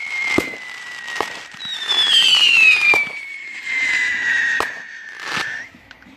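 Aerial fireworks going off: about half a dozen sharp bangs at uneven gaps, with two long high whistles falling in pitch, the second starting about one and a half seconds in.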